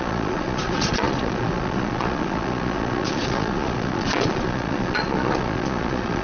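Kitchen knife cutting through a red onion and knocking on a cutting board: four sharp, unevenly spaced knocks, two of them louder, over a steady low background noise.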